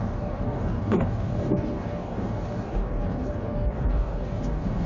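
Car cabin noise picked up by a dashcam while driving: a steady low engine and road rumble with a faint steady tone, and a few soft clicks about a second in and near the end.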